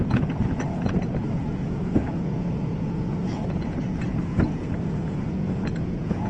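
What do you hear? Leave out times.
JCB 4CX backhoe loader's diesel engine running while its front bucket scrapes and pushes soil.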